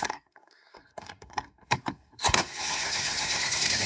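Cordless impact drill with a 10 mm socket on a long extension, running in short bursts to back out a 10 mm bolt from a car door panel. One run stops just after the start, a few light clicks follow, then it runs steadily again for about two seconds near the end.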